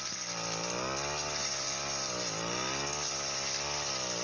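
Backpack brush cutter running at high throttle while cutting through dense scrub and ferns. The engine note sags under the load and picks up again about three times.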